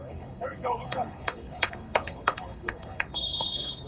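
Referee's whistle blown once near the end, one steady shrill tone of under a second, signalling that the penalty kick may be taken. Before it come a scatter of sharp hand claps and a few voices.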